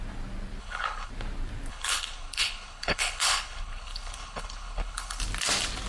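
A small paperboard toner box being pried open by hand: a series of sharp crackles and snaps as fingernails work at its sealed end flap, the loudest about halfway through and again near the end.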